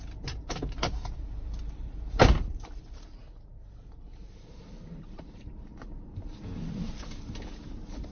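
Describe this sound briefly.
2011 Kia Sorento's engine idling steadily, heard from inside the cabin and running very smoothly.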